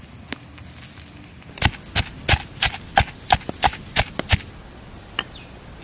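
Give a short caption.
Pestle pounding chilies in a stone mortar.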